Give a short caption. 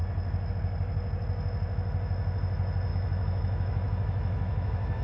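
Diesel locomotive running with a low, pulsing engine rumble and thin high whining tones that waver slowly in pitch.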